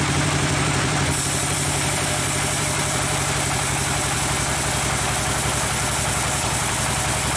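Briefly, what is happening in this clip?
Sawmill band saw running with a steady machine drone.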